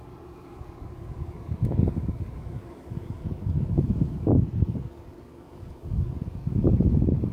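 Wind buffeting the microphone: low, rumbling gusts that swell in three surges, the strongest about four and a half seconds in.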